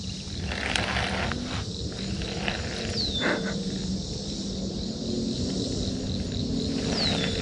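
A steady, pulsing chorus of insects chirping, with a short downward-sliding whistle heard twice, about four seconds apart.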